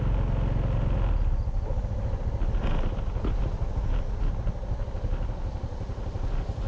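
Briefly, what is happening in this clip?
Motorcycle engine running steadily as the bike is ridden along a rough, muddy dirt road, with a few knocks and rattles along the way.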